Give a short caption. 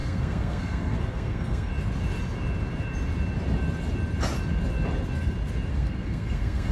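Freight cars of a Union Pacific freight train rolling through a grade crossing with a steady low rumble, while the crossing's warning bell rings throughout.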